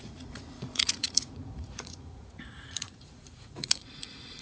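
Small Matchbox die-cast metal toy cars clicking and clinking as they are handled and set down. A few quick clicks come about a second in, and one louder click comes near the end.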